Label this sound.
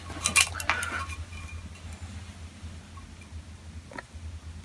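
ceramic tile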